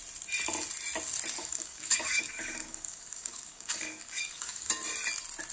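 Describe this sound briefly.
Tiny dosas sizzling in oil on a tawa while a metal spatula scrapes and taps on the pan, flipping them one at a time. The frying hiss is steady under the spatula's clicks.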